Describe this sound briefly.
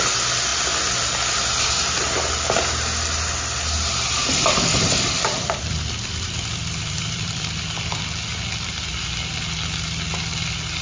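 A few knocks and clinks of a spoon against a pot while garlic cooks in oil.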